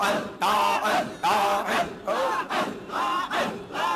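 A large crowd of men chanting zikir (dhikr) together, loud rhythmic phrases repeating about every half second.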